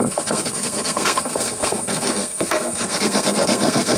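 Wooden edge burnisher rubbed briskly back and forth along the beeswaxed edge of a leather belt, a run of repeated rasping strokes, with one sharp click about two-thirds of the way through.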